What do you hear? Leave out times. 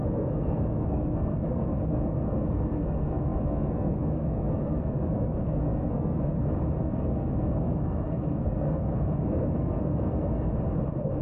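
Inside a JR 681-series electric train (motor car KuMoHa 681-507, Toshiba GTO-VVVF), the steady running noise of the train at speed, wheels on rail and motor, mostly low in pitch and unchanging.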